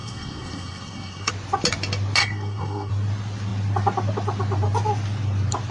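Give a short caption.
Chickens clucking in short runs of quick notes.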